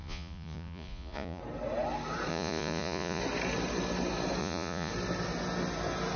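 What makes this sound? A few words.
bench grinder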